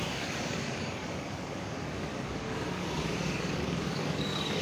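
Steady hum of town road traffic, with a faint thin high tone coming in near the end.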